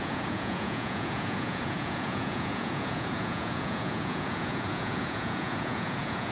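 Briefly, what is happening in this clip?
Large waterfall with heavy white water.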